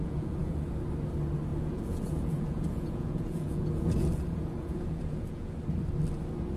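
Steady road and engine noise inside a car cruising at motorway speed, a low rumble of tyres on tarmac with a faint steady hum. About four seconds in there is a brief louder bump.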